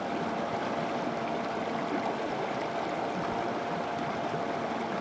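Small electric motor of a homemade mini water pump running steadily with a constant whine, with water flowing along the soil channel.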